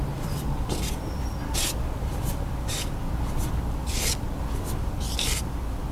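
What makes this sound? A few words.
gym chalk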